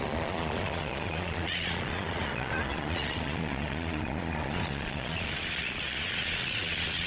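Street traffic noise under several harsh screeches from a flock of wild red-masked parakeets (cherry-headed conures) flying overhead, the calls coming in short bursts and thickening toward the end.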